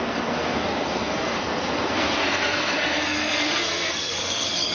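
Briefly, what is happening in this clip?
Sleeper train of 24 series 25-type coaches hauled by an EF66 electric locomotive, rolling along the platform with a steady rumble of wheels on rail.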